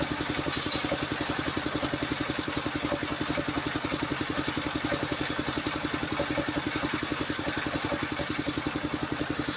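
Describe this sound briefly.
Engine-driven circular saw of a mobile sawmill cutting sengon (albasia) timber into rafters: the engine runs steadily with a fast regular pulse, and the hissing cutting noise rises and falls as wood is fed through the blade.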